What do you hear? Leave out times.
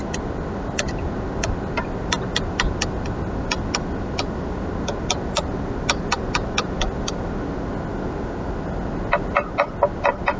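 Light, irregular sharp clicks, like small taps.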